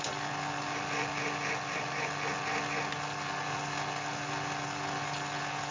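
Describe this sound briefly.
Metal lathe running steadily under power while single-point screw-cutting a 16 TPI UNC thread on an EN16T steel stud: a constant motor and gear-train hum with a steady high-pitched whine over it.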